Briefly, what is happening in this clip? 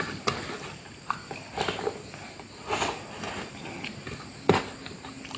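Close-up mukbang eating sounds of a person eating pork and rice by hand: chewing and lip smacking in short, irregular wet clicks.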